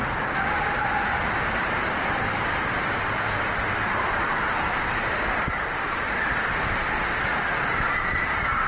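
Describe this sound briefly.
Steady outdoor rushing noise with heavy wind rumble on the microphone, over which faint distant shouts rise now and then.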